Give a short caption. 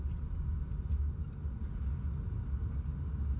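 Steady low rumble inside a locomotive cab as it hauls a freight train along the line.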